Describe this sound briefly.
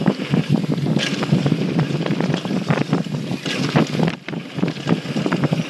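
Rushing wind on the microphone of an action camera carried on a downhill mountain bike descent, mixed with tyres running over a dirt trail and the bike rattling over bumps. The noise drops out briefly several times.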